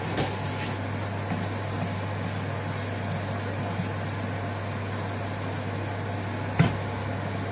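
Diced potatoes sizzling in oil in a frying pan, with a few sharp knocks of a spoon against the pan as they are stirred, over a steady low hum.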